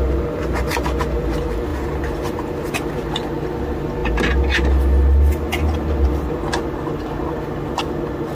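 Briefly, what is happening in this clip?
Small plastic clicks, taps and handling rustle at irregular intervals as plastic prying tools are pushed in between a model train car's plastic body shell and its chassis to unclip the body. A steady low hum runs underneath.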